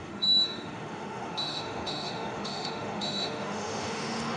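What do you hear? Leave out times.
Miyako induction cooktop's touch panel beeping as its power setting is stepped down from 2000 to 1200.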